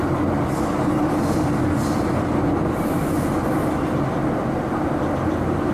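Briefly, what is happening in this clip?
MTR Metro Cammell M-Train EMU motor car running at speed between stations, heard from on board: a steady rumble of wheels on rail and running gear.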